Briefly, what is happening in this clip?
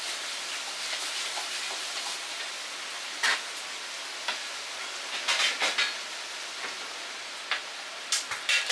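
Chinese restaurant kitchen wok cooking: a steady hiss of frying and gas burner, with scattered sharp metal clanks of ladle and wok.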